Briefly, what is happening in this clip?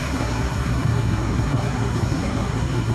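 MTR East Rail Line MLR electric multiple-unit train running into the platform and slowing to a stop.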